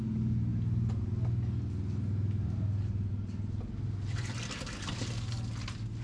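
A small engine running steadily, with scattered light knocks and clatter over it; about four seconds in, a rough hissing rush joins it.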